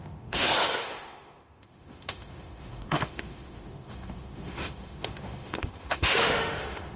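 Two shotgun shots from an over-and-under, one about half a second in and one near the end, each with a ringing echo that dies away over most of a second. A few short, sharp clicks come between them.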